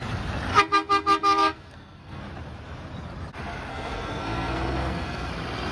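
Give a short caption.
Truck air horns blowing, one blast at a time.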